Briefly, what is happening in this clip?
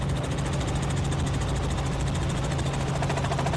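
Helicopter heard from on board in flight: a steady drone of engine and rotor with a constant low hum and rumble.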